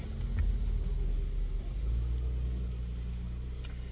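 Low, steady rumble of a car heard from inside its cabin; its engine note shifts about halfway through. A short click comes under a second in and another near the end.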